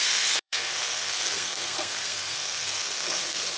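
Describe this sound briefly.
Chicken and bean-sprout vegetable stir-fry sizzling steadily in a frying pan, with a spatula knocking and scraping against the pan now and then as it is stirred.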